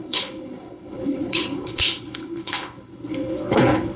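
Dry oven-ready lasagna noodles being snapped into pieces by hand: a handful of short, sharp cracks spaced a second or so apart, the loudest near the end.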